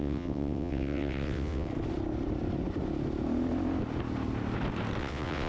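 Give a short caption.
KTM four-stroke single-cylinder dirt bike engine running under load as it is ridden along a dirt trail, revs rising and falling with the throttle.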